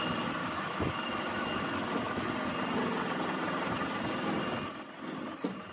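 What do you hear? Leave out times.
Metal lathe running steadily while turning a steel gearbox input shaft, a mechanical whir with several steady tones.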